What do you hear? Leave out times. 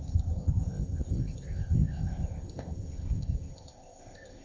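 Outdoor field ambience: small birds chirping in scattered short calls over a steady high-pitched insect drone.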